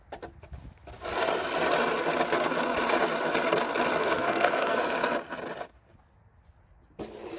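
Plastic snow shovel blade scraping along an asphalt driveway as it pushes a load of snow: a few light knocks, then a steady rasping scrape of about four seconds, and a brief scrape near the end.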